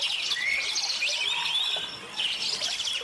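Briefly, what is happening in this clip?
Bali myna singing energetically: a long run of rapid, varied whistles, chatters and squawks with a few short breaks.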